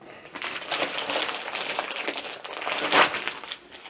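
Crinkling and rustling of baby sleepsuits and their multipack packaging being handled and unfolded, loudest about three seconds in.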